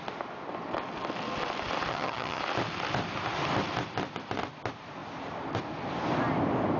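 Aerial fireworks bursting overhead: a run of sharp bangs over a dense, steady crackle, growing thicker and louder near the end.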